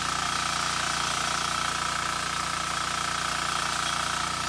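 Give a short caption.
Four-stroke diesel engine of a walk-behind power weeder running steadily under load while its rotary tines till the soil, a constant drone with a steady high whine.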